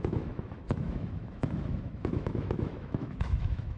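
Aerial firework shells bursting: a rapid, uneven series of sharp bangs over a steady low rumble.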